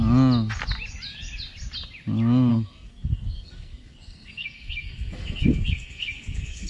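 Outdoor birdsong: birds chirping in quick repeated phrases. Over it a man's deep voice calls out twice, short and loud, about two seconds apart near the start, and a few dull low thuds follow later.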